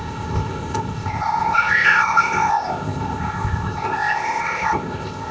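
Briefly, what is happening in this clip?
Domestic cat yowling at golden retrievers.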